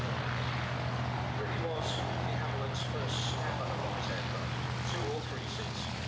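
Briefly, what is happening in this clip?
Radial piston engines of Douglas C-47/DC-3 Dakotas running as the twin-engined aircraft roll past on grass one after another: a loud, steady low drone with propeller noise.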